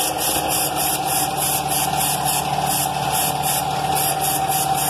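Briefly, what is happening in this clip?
Air compressor running steadily with a steady whine, under the high hiss of compressed air from a gravity-feed paint spray gun; the hiss pulses rapidly and evenly.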